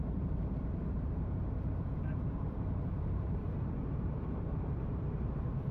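1997 Pontiac Trans Am WS6's LT1 V8 cruising steadily at low revs, heard from inside the cabin as a low engine drone mixed with road and tyre noise.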